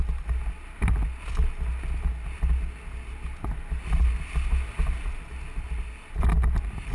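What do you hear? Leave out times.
Giant Glory downhill mountain bike ridden fast down a dirt trail: a steady, uneven rumble of wind buffeting and tyres on the dirt, with the bike clattering over bumps.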